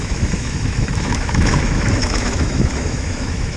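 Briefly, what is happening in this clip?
Mountain bike running fast down a packed-dirt trail: steady tyre roar, frame rattle and wind rushing over the helmet camera's microphone.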